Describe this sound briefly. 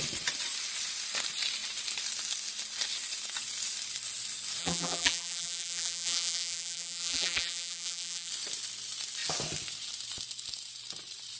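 Sausage patties sizzling in hot oil in a nonstick skillet, a steady high hiss, with a few short knocks scattered through it.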